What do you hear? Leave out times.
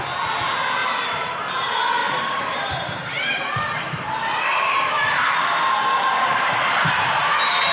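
Hubbub of a hall with several volleyball games going on at once: many overlapping voices of players and spectators, with volleyballs being struck and bouncing on the courts.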